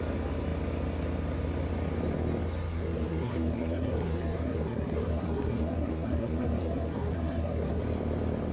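An off-road truck's engine running steadily under load, picking up a little about three seconds in.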